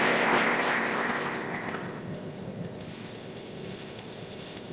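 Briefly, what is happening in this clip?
Audience applauding.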